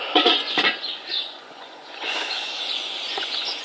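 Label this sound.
knocks, birds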